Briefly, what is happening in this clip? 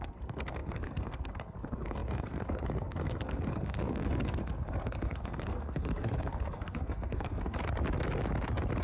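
Wind buffeting the microphone in gusts.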